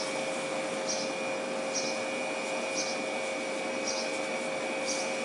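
Steady machine-like hum with a few constant tones, and a short high chirp that repeats about once a second.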